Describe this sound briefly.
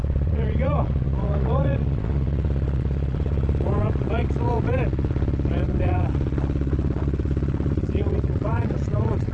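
Rustling of winter riding gear being pulled on, with scattered clicks.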